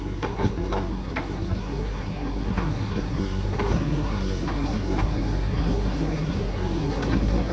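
Volvo wheeled excavator's diesel engine running steadily while the hydraulic arm and tiltrotator bucket tip out and spread soil, with scattered light ticks and knocks. The deepest part of the engine hum drops away shortly before the end.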